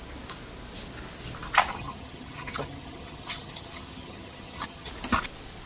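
Pages of a thick book being leafed through by hand: faint, scattered paper rustles and flicks over a low room hiss.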